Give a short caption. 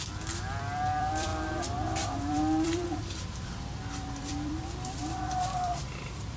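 Whitetail buck grunting: a series of short, faint grunts that slide in pitch, the rutting buck's grunts as he searches for a doe. Scattered crackles of dry leaves underfoot run through them.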